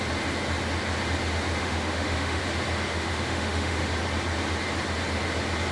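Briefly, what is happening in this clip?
Steady low rumble of a regional bus's engine and running gear heard from inside the passenger cabin, with a faint, steady high whine.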